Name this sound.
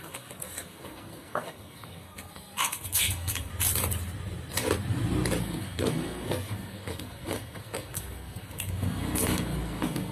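eating sounds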